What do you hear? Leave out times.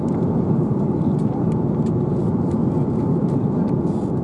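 Airbus A330-300 cabin noise in flight: a steady, loud low rush of engines and airflow, with faint small clicks over it.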